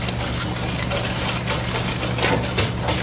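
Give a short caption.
Wire whisk beating a creamy dough mixture by hand in a glass bowl.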